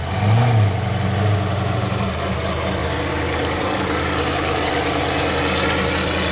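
Trophy truck engine running steadily at idle, with a brief rise and fall in revs about half a second in.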